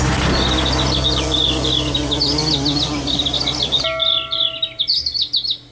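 Birds singing: quick runs of short, high chirps repeating all through, fading out toward the end.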